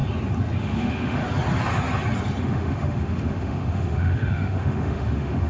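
Road noise inside a moving car's cabin: a steady low rumble of tyres and engine. About one and a half seconds in there is a brief swell of hiss.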